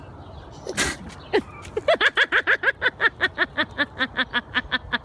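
A short, sharp breathy burst about a second in, then a long run of fast, rhythmic laughter, about eight quick ha-pulses a second, each dropping in pitch.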